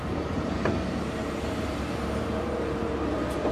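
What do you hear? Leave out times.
Hitachi Zaxis 350 excavator's diesel engine working under load, with a steady whine and scattered clanks as the bucket digs and loads soil into a dump truck.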